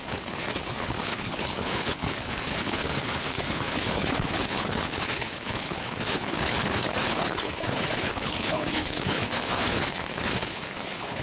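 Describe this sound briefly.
Close crackling and rustling handling noise, dense with small clicks.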